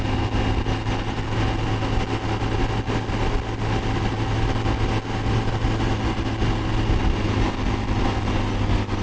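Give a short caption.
Kawasaki Concours 14's inline-four engine running as the bike rides, with steady road and wind noise, picked up by a microphone in the console.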